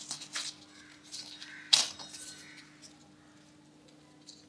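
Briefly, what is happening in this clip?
Soft, dry rustling and light taps of chapatis being handled and laid onto a ceramic plate.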